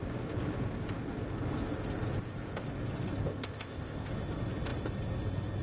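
Single-engine light aircraft's piston engine idling with its propeller turning slowly during the landing rollout, heard from inside the cabin as a steady low hum under a rushing noise, with scattered rattles and clicks.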